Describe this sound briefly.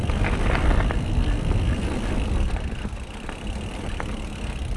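Mountain bike rolling over a loose gravel and dirt trail: tyre crunch and rattle of the bike with a few sharp clicks of stones.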